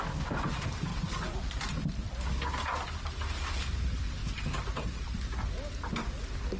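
Rain falling with wind rumbling on the microphone, and scattered sharp taps throughout.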